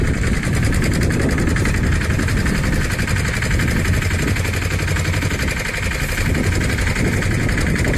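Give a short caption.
A boat's engine running steadily at low speed, with an even pulsing.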